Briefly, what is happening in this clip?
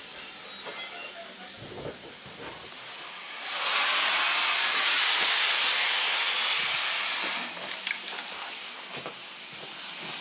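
Steam locomotive heard from inside a railway carriage.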